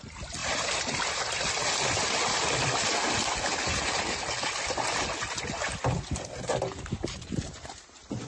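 Water and live trout pouring out of a plastic tub into an ice-fishing hole: a splashing rush for several seconds, ending with a few knocks. Near the end, wind buffets the microphone.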